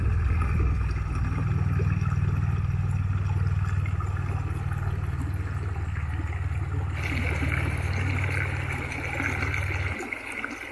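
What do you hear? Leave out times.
Shallow mountain river riffle, the Jemez River, rushing and gurgling over rocks in a steady hiss of running water.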